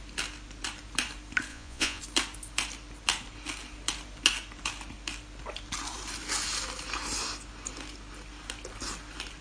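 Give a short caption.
Close-miked mouth sounds of a person eating soft jelly: wet bites, sucking and smacking, heard as a dense, irregular run of sticky clicks.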